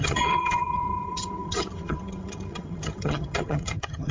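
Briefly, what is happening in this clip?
Repeated metallic clicks and clinks from a ratchet and socket running nuts onto the shifter mounting-plate studs, with occasional dull knocks.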